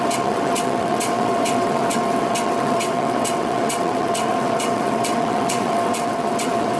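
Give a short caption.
Giddings & Lewis horizontal boring mill running with a steady whine while a boring bar back-faces the edge of a machine way.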